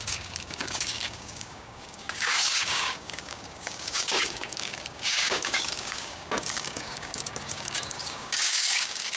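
Old brick steps being broken out by hand: loose bricks and mortar rubble scraping and clattering, with about five louder scrapes and crashes and smaller clicks of tool on brick. The mortar is rotted, so the bricks come apart easily.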